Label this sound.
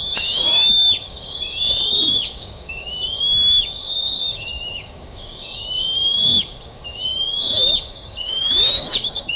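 bald eagle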